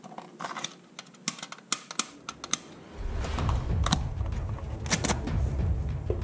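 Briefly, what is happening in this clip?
Irregular clicks and taps of hard plastic toys being handled.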